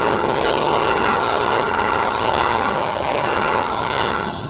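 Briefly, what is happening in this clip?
Passenger train passing close by at speed.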